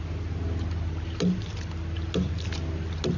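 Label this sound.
ram pump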